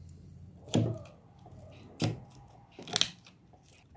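Scissors snipping through thin plastic cut from a bottle: four separate short cuts about a second apart, the last two loudest.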